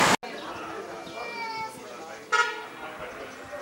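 A loud rushing noise that cuts off abruptly a moment in, then faint voices of people outdoors, with one brief, high-pitched sound about two and a half seconds in.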